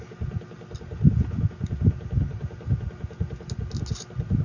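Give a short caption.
Low, uneven rumble in the background, with a few light clicks of small metal reel parts such as washers being picked up and handled on a workbench.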